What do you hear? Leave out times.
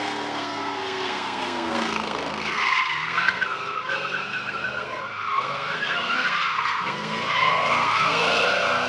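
Pickup truck engine revving up and down in repeated waves while it does donuts, its rear tyres spinning and skidding on the pavement.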